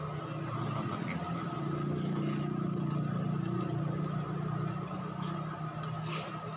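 A motor engine running, growing louder about one and a half seconds in and easing off toward the end, with a few faint light clinks of a metal spoon stirring sauce in a steel pot.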